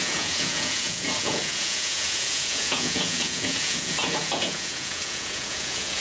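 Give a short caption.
Vegetables sizzling in a hot wok over a gas flame while a ladle stirs and tosses them, with scrapes and knocks of the metal ladle against the wok.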